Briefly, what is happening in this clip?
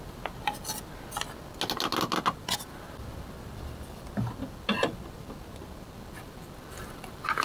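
Small plastic toy pieces clicking and clattering as they are handled and set down: a few short bursts of clatter.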